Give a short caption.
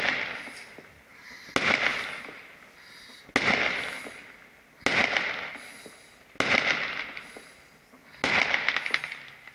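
Fireworks going off.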